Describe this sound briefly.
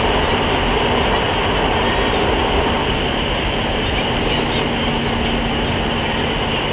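Steady rumble and hiss of a moving vehicle heard from inside its cabin.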